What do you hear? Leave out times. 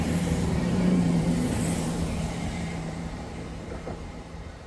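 Diesel multiple-unit passenger train passing close by on the platform line.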